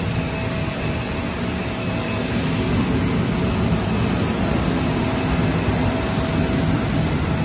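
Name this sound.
jet engine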